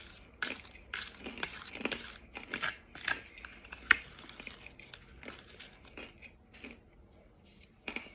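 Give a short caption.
Close-up crunching and chewing of hard baked cornstarch chunks.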